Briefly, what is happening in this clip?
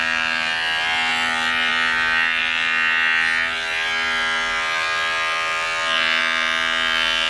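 Electric pet grooming clippers running with a steady hum as they shave matted fur off a puppy's belly and hind legs.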